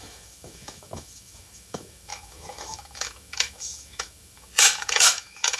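Handling of a plastic Nerf Fortnite Hammer Action SR blaster: faint clicks and rattles, then two loud, sharp plastic snaps about half a second apart near the end.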